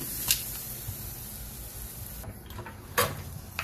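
Metal tongs handling a skirt steak on a bed of burning lump charcoal: two sharp clicks, about half a second in and about three seconds in, with a smaller one near the end, over a low steady background.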